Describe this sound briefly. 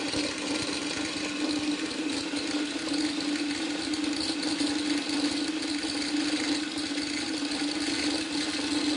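Portable electric dry mill grinder running steadily while grinding rice to fine flour.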